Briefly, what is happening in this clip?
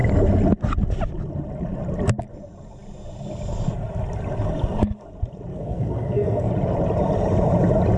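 Scuba regulator breathing picked up underwater.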